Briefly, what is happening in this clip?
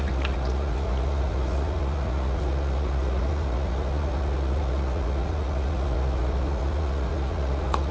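Steady low hum and hiss of background noise.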